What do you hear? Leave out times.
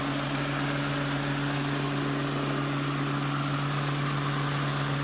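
Kawasaki FJ180V single-cylinder engine of an Exmark 30-inch commercial walk-behind mower running with the blade engaged.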